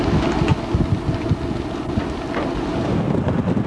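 Wind gusting over a camcorder microphone: a rough rushing noise with many short low thumps. About three seconds in the sound turns duller, losing its hiss.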